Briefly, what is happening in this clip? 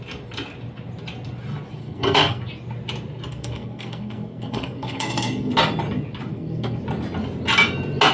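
Irregular metal clinks, clicks and knocks of hand tools and saw parts as a hand-held circular saw's blade is unbolted and removed, over a faint steady low hum.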